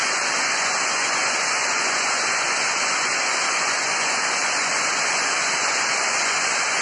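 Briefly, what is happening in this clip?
Heavy rain falling steadily: an even, unchanging hiss.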